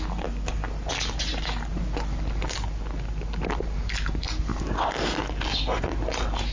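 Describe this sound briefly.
Close-miked biting and chewing of a chocolate-coated cake, with many short, sharp crunches.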